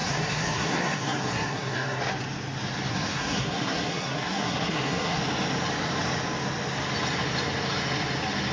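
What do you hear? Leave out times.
Komatsu D85A crawler bulldozer's diesel engine running steadily as it pushes a load of topsoil, with an even drone and no pause.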